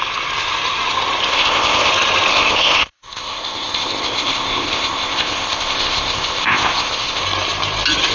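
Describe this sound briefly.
Chopped onions and vegetables sizzling in hot oil in a stainless steel pot, with a metal spoon stirring and now and then clicking against the pot.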